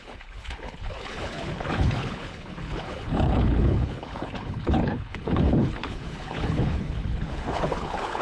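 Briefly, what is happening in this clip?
Shallow river water rushing through a riffle, with splashing as a person wades through it towing a loaded canoe on a rope.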